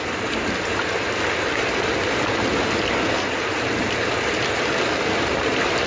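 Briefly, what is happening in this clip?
Heavy rain falling steadily on a roof, with water pouring off the eaves in an even, unbroken rush.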